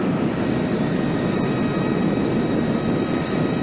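Wind rushing hard over the microphone while riding a Sur Ron electric dirt bike at speed. The bike's electric drive makes a faint, steady high whine under the wind.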